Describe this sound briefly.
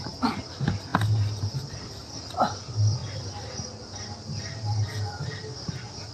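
Outdoor ambience: a steady high insect trill.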